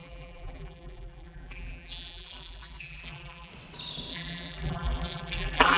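Sounds of a doubles badminton rally on an indoor court: high sneaker squeaks on the court floor with footsteps, growing louder and busier from about four seconds in.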